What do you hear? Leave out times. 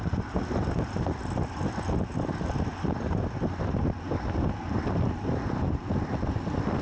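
Wind buffeting the microphone of a bike-mounted camera on a road bike moving at about 40 km/h: a loud, gusty, uneven rumble, with the hum of road tyres on asphalt underneath.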